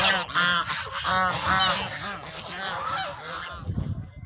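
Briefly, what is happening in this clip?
A flock of white domestic geese honking loudly, many calls overlapping in a continuous chorus.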